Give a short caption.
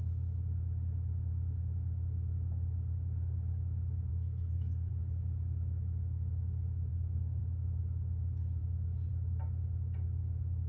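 Steady low hum at an unchanging level, with a few faint scattered clicks and taps.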